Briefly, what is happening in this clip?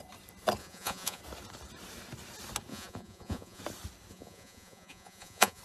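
Gloved hands handling a small plastic electrical plug among engine-bay parts of an engine that is not running: scattered clicks and knocks.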